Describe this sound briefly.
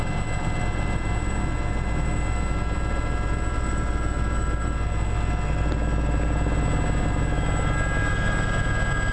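Aérospatiale Gazelle helicopter in flight, heard from inside the cabin: a constant low rotor drone under the steady whine of its Astazou turboshaft and gearbox.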